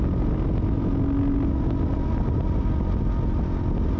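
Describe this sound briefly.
KTM 450 EXC's single-cylinder four-stroke engine running under way at a fairly steady pitch, with a dense low rumble beneath it.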